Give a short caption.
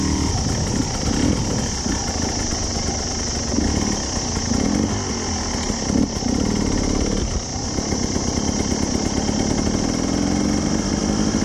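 Dirt bike engine running close-up as the bike is ridden, the revs rising and falling with the throttle, over a steady rush of noise.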